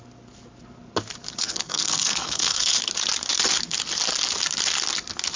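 Foil trading-card pack wrapper crinkling in the hands as it is torn open and the cards are pulled out. It is a dense, loud crackle that starts about half a second in and stops sharply near the end.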